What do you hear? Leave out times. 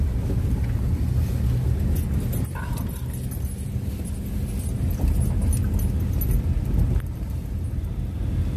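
Steady rumble of a Honda CR-V driving along a rough gravel road, heard from inside the cabin. Tyre and road noise mix with the engine's low drone.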